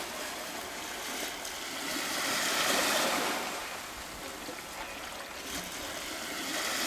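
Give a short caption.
Small waves washing onto the shore.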